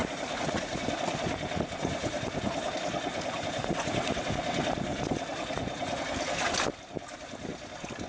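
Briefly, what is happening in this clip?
Fishing reel being cranked steadily, a rapid whirring of its gears, with a few sharp clicks.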